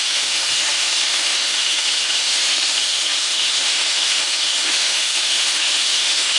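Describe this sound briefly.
Seasoned, breaded fish fillets sizzling in shallow oil in a nonstick skillet.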